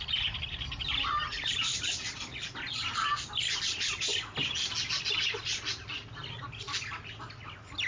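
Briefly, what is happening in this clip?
Budgerigars chattering and calling continuously, a dense flock of rapid high-pitched calls.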